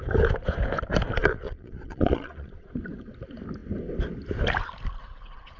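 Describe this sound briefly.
Water splashing and gurgling, broken by irregular sharp knocks.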